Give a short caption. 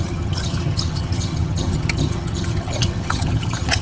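German Shepherd gnawing and chewing a raw beef rib, with irregular sharp cracks of teeth on bone scattered among the wetter chewing.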